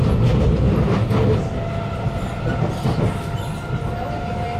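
Kawasaki Nippon Sharyo C751B metro train running, heard inside the carriage: a low rumble of wheels on track, heavier for the first second and a half, then settling. A steady motor tone comes in about two seconds in.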